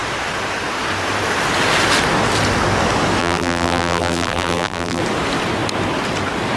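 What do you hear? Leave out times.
Steady sea surf: small waves breaking and washing over a shallow sandy beach.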